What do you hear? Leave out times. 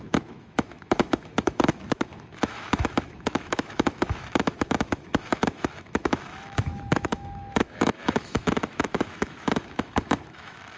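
Aerial firework display.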